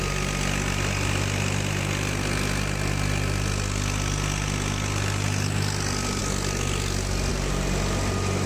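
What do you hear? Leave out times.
Tractor engine running steadily while driving a belt-driven wheat thresher, with a constant low drone from the engine and machinery.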